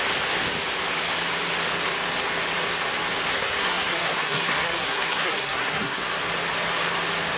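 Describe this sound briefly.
Water rushing and splashing along the side of an inflatable containment boom as it moves through the sea, over the steady hum of a boat engine.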